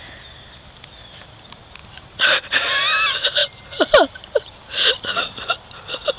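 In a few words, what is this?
laughter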